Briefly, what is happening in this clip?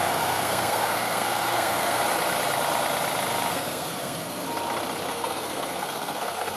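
2006 Sterling L9500 tri-axle truck's heavy diesel engine idling steadily.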